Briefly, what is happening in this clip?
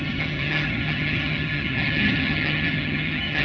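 Freight train wagons rolling on jointed track: irregular clacks of wheels over the rail joints over a steady rolling rumble, with a high steady whine.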